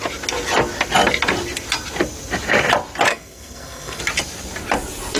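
Hand tools clicking and knocking against metal parts under a vehicle while working at a small bolt: a handful of sharp, irregularly spaced clicks, the loudest about two and a half seconds in.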